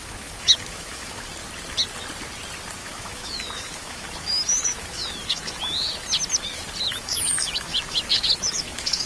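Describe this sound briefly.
Songbirds calling.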